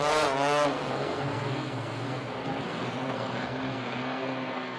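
Propeller-driven aerobatic airplane flying past. Its engine note wavers for about a second, drops in pitch as it passes, then gradually fades.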